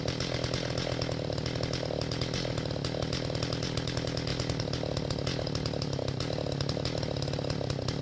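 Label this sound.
chainsaw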